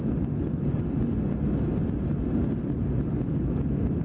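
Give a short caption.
Steady low roar of an Airbus A320's engines and rushing airflow, heard inside the passenger cabin during the climb after takeoff.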